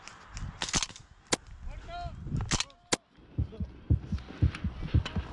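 A handful of sharp airsoft replica shots in the first half, then steady low thumps of the player's footsteps, about two to three a second, as he moves over rough ground.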